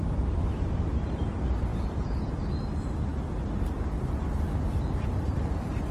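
Outdoor background ambience: a steady low rumble and hiss, with a few faint bird chirps about one and a half to two and a half seconds in.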